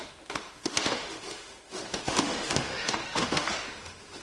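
Plastic coffee-grounds container being pushed into a Melitta bean-to-cup coffee machine: irregular taps and knocks of plastic on plastic, with rubbing as it slides into place.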